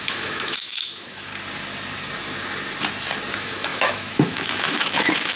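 Packaging being handled in a cardboard box: a few light clicks and knocks, then from about four and a half seconds in, a dense crinkling of a foil bag being picked up.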